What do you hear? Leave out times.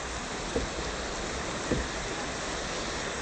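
Fast stream water rushing around a canoe, with scattered paddle splashes and knocks.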